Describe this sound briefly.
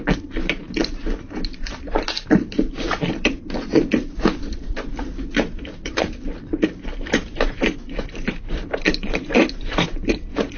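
Close-miked chewing and crunching of food, with many irregular crisp crackles and bites.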